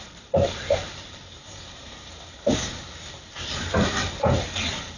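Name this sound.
frying food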